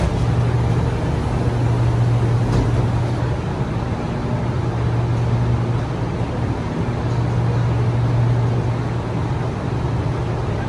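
Metro train carriage noise as the train slows and stands at a station platform: a steady rumble with a low hum that comes and goes, opening with one sharp knock.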